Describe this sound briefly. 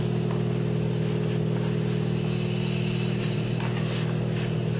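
A steady low mechanical hum, with a few faint crinkles of baking paper as hands press a warm marshmallow biscuit mixture into a lined tray.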